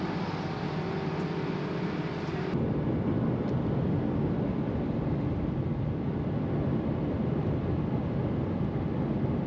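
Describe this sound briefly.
Jet airliner in flight heard from inside the cabin beside the wing: a steady, dense rumble of engines and airflow during the climb.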